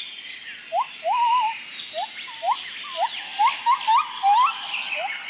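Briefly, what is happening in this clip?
A chorus of birds calling.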